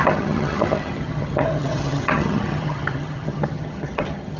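Cut blocks of wangkal burl wood knocking against a wooden tabletop as they are handled, turned over and set down: about eight short, sharp knocks at irregular intervals over a faint low hum.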